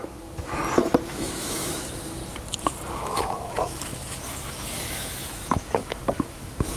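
Irregular clinks and knocks of cooking utensils and dishes during omelet preparation, over a steady hiss.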